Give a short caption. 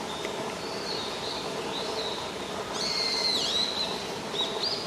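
Small birds calling.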